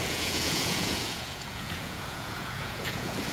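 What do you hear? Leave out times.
Small waves washing up on a sandy beach.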